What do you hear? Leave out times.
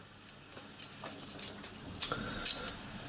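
Small steel parts clinking and knocking as painted steel suspension arms, caphead screws and a socket tool are handled and fitted together on a wooden workbench.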